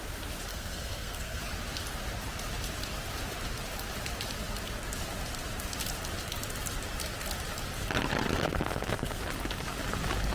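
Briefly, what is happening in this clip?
Steady rain falling and pattering on surfaces.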